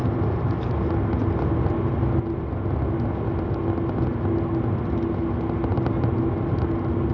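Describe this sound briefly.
Steady car cabin noise: the engine's hum and a low rumble, heard from inside the car.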